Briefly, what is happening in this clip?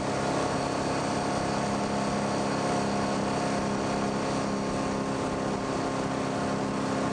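Sanger DXII ski boat's inboard engine running steadily at towing speed while pulling a barefoot water skier, its pitch holding level throughout, over the rush of the wake.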